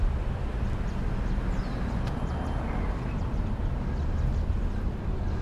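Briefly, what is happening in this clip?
Outdoor ambience: a steady low rumble with a few faint high chirps and light ticks scattered through it.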